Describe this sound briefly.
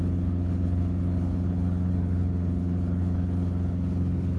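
A light plane's piston engine and propeller, heard from inside the cabin, running steadily while taxiing.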